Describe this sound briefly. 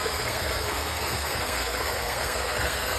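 Small rock waterfall splashing steadily into a pond.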